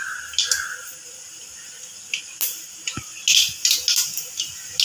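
Mustard seeds popping and spluttering in hot oil in a kadai, first a few single pops, then quicker and louder clusters of sharp cracks as they start to burst. A crow caws in the first second.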